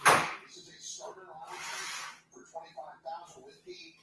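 Low, indistinct voices in the background. There is a sharp, short noise about a third of a second in and a breathy hiss around two seconds in.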